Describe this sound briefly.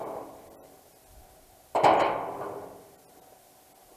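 Steel plate and a steel bar being handled: about five loud metal clangs, each ringing on after the hit.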